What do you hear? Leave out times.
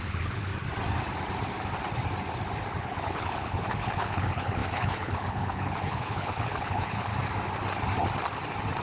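Steady engine hum and road noise from inside a vehicle travelling at speed over a bridge.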